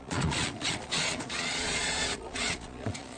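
Cordless drill-driver running in several short stop-start bursts, with one longer run in the middle, as it backs out the screws holding a cooler's evaporator coil.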